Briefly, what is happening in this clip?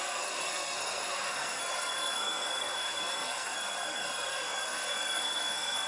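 Small corded electric blower running steadily, with a high motor whine over rushing air, as it pumps air into a vinyl inflatable chair through its valve.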